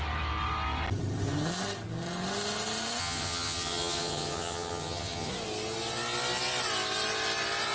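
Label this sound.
race car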